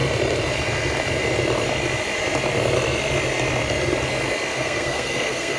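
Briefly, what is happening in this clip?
Electric Moulinex hand mixer running steadily at a constant speed, its beaters mixing chocolate cake batter in a stainless steel bowl.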